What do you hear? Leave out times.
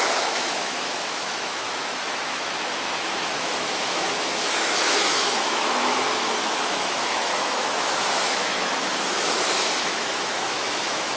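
Water rushing over a weir.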